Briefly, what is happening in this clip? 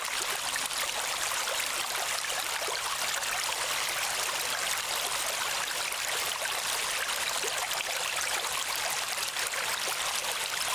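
Steady rushing noise like a flowing stream of water, even and unchanging throughout.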